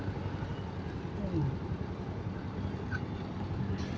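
Street traffic noise, a steady low rumble of vehicles on a city road.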